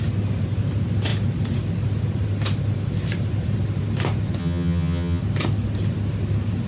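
Deck of reading cards being shuffled by hand: faint, irregular flicks and snaps of the cards, a few sharper ones standing out, over a low steady hum.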